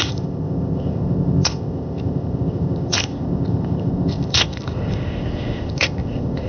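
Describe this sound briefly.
Close-microphone ASMR kissing sounds.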